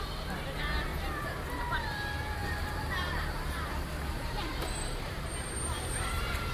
The end of the course the students leave school, Zoom H4n+ Soundman OKM II